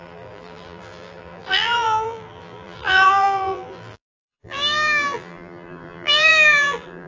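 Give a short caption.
A cat meowing over and over.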